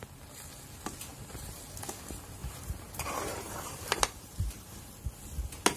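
Metal spoon stirring and scraping thick rice-flour dough in a metal pan, with scattered clicks of the spoon against the pan and a brief soft squish midway.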